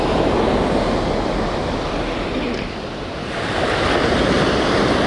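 Rough surf breaking and washing up the beach, easing a little about halfway through and swelling again, with wind buffeting the microphone.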